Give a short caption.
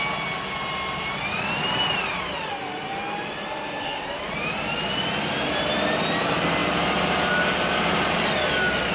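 2007 MAN Lion's Classic city bus under way, heard inside the cabin through an open floor hatch: the whine of its Voith DIWA 864.3 automatic gearbox rises and drops with the gear changes, over the running of its MAN E2876 CNG engine.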